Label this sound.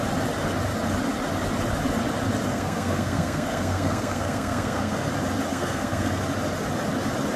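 stream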